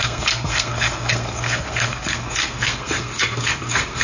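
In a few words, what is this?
pepper mill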